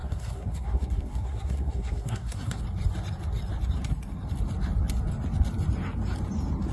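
Low, uneven rumble of wind buffeting the microphone, with a few faint ticks scattered through it.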